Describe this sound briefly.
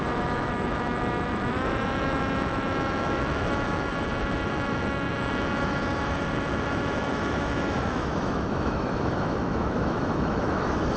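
Onboard sound of a Popwing foam flying wing in flight: its electric motor and propeller whine at a steady pitch.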